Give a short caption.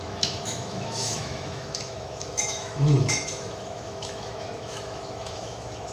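Close-up wet chewing and lip-smacking while eating fried tofu dipped in sambal, with scattered short mouth clicks.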